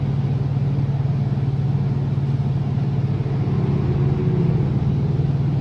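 Steady low mechanical hum, like a motor running, that holds one level throughout with no clicks or other distinct events.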